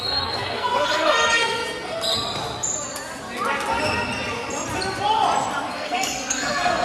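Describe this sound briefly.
Basketball bouncing on a hardwood gym floor during play, with voices calling out, all echoing in a large gym.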